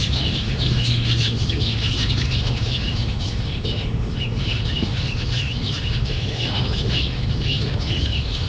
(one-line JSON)
{"title": "下埔下, Jinning Township - Birds singing", "date": "2014-11-02 17:02:00", "description": "Birds singing\nZoom H2n MS+XY", "latitude": "24.44", "longitude": "118.31", "altitude": "11", "timezone": "Asia/Taipei"}